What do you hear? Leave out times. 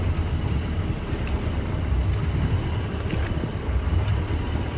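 Wind buffeting the microphone as a steady, uneven low rumble, with water washing past the hull of a sailboat under way and a few faint ticks.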